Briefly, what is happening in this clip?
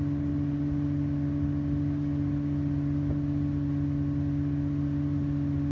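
Motorboat engine running steadily at towing speed, a constant, even drone, with wind and water noise on the microphone.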